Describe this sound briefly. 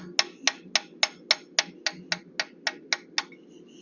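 Light hammer taps on a hand-held necking tool set against a small forged iron bear head in the anvil's hardy hole, softening its hard edges.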